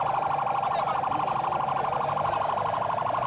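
Siren sounding loud and continuous at a steady pitch with a fast pulsing warble, starting just after the opening, over a low steady hum.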